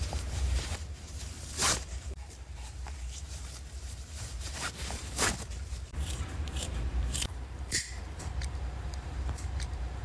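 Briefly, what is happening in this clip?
Hands handling and knotting satin pointe-shoe ribbons, a few soft rustles and scrapes.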